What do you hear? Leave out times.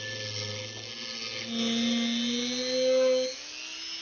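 Handheld rotary tool spinning a small sanding drum against the steel of a knife blank forged from an old file, sanding the shoulder of the integral bolster.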